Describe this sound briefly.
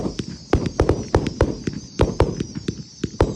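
260-shot firework cake (The Admiral) firing.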